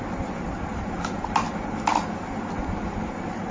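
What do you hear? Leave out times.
Dry gray clay lumps crunching and crackling as a spoon crushes them in a plastic plate.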